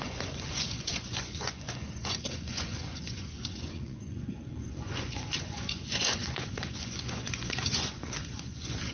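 Scattered crackles and clicks of a hand moving through dry leaf litter and soil while picking termite mushrooms, over a low steady rumble.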